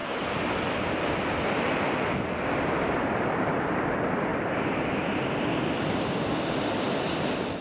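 Steady rush of ocean surf, fading in just after the start and fading out shortly before the end.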